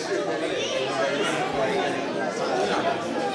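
Indistinct chatter of many voices talking at once in a large hall.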